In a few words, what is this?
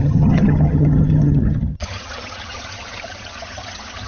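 water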